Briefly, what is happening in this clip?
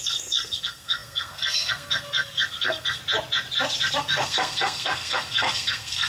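Hens clucking quietly as they feed.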